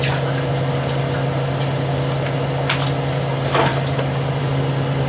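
Bacon frying in bubbling fat in a skillet: a steady sizzle with a few sharp pops, the clearest about two and a half and three and a half seconds in. A steady low hum runs underneath.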